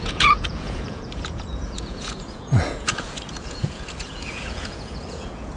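Scattered light clicks and knocks from a spinning rod and reel being handled, ahead of a cast.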